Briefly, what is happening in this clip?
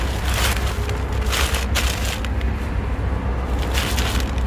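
Paper bag and foil wrapper crinkling and rustling in irregular bursts as they are handled and folded, over a steady low background rumble.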